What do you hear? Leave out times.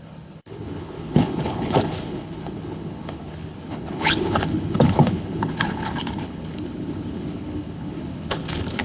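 Handling noise of a survival knife and its sheath on cardboard: scattered clicks and knocks.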